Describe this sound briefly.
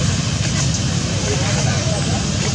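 Steady low rumble of outdoor background noise with faint, indistinct voices in the distance.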